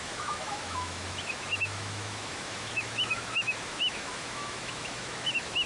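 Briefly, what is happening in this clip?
Birds calling: several runs of four or five short, arched high chirps in quick succession.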